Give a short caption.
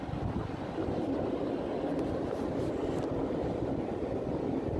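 Freight cars rolling across a railway overpass.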